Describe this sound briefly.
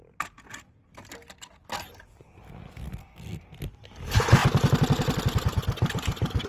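Scattered clicks and knocks.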